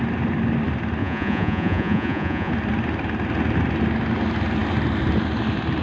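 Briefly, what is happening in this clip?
Portable rice thresher running steadily, its small engine and spinning drum making a loud hum whose pitch wavers a little.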